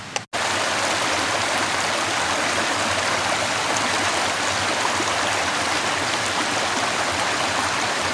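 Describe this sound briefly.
Shallow woodland brook running over a stony bed.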